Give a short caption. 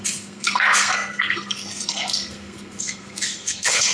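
Water splashing and dripping in a plastic basin as fish are scaled and rinsed by hand, in short irregular bursts.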